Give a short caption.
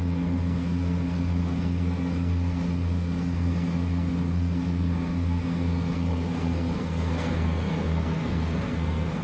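Seaplane propeller engines heard from inside the cabin on the descent to a water landing, a loud steady drone with a low pulsing hum.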